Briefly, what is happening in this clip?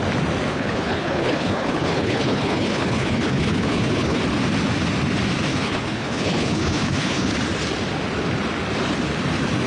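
Surf: small waves breaking and washing onto the shore.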